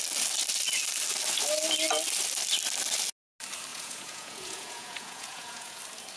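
Meat sizzling and crackling on a camp grill, with a short sharp pitched sound about one and a half seconds in. It cuts off suddenly partway through, giving way to a much quieter forest ambience with faint bird calls.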